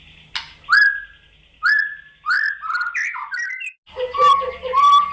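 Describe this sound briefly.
White-rumped shama singing.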